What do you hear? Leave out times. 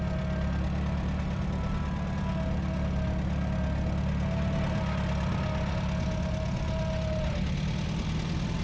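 The 2.5-litre four-cylinder petrol/TVO engine of a 1942 McCormick W-4 Standard tractor running steadily at low speed.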